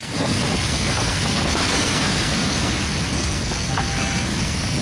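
Steady wind noise buffeting the microphone of a camera carried on a bicycle coasting fast downhill.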